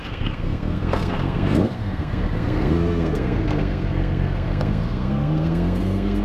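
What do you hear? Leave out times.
Motorcycle engine pulling away under throttle: a low rumble.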